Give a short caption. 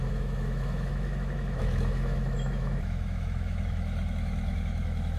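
Mini bulldozer's diesel engine running steadily under work.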